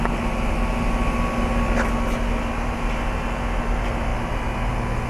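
2003 Rheem Classic 1.5-ton heat pump outdoor unit running in heat mode: a steady rush of air with a low hum underneath.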